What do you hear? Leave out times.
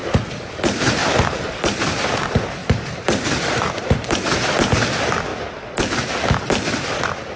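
Röder 'Billich und Willich Nr. 6' category F2 firework battery firing.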